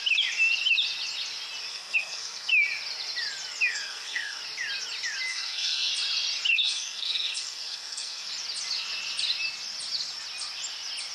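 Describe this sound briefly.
Nature ambience.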